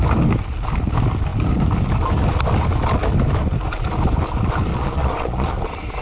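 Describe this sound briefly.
Wind rushing over the camera's microphone while a bicycle rattles over a rough trail, with many small knocks.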